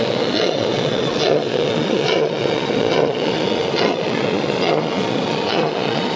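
Large-scale garden-railway model locomotive running past with its open coaches, making a regular click a little more than once a second, over the steady din of a busy exhibition hall.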